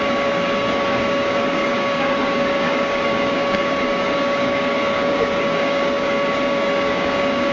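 Steady noise inside a slowly moving patrol car, with a constant thin whine held at one pitch throughout.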